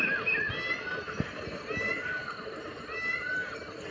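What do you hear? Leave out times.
Animal calls outdoors.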